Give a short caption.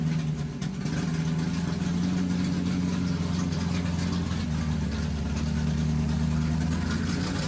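Motorcycle engine running.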